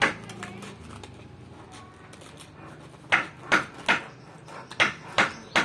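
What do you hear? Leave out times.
Scissors snipping through a sheet of P100 sandpaper.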